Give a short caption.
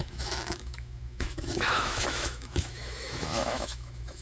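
Handling noise from a cardboard board book: rustling and scraping as it slides over crinkled paper.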